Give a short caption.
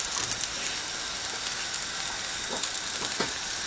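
Omelet sizzling faintly and steadily in a frying pan, with a few light scrapes and taps of a wooden spatula against the pan.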